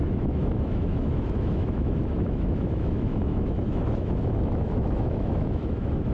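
Steady wind roar over the microphone of a Triumph Tiger 1200 motorcycle cruising at motorway speed, mixed with road and vehicle noise.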